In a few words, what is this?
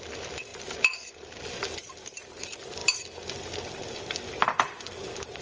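frying eggs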